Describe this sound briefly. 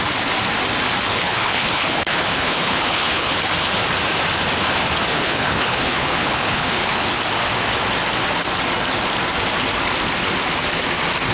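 A steady, even splashing hiss of water running in a thin sheet down the memorial's black granite wall.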